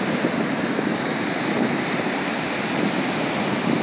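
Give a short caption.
Ocean surf breaking and washing up a sandy beach, a steady rushing noise with wind buffeting the microphone.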